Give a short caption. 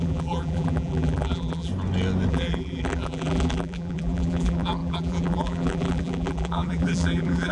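A 1998 Jeep Cherokee's engine and road noise drone steadily inside the cabin while it is driven.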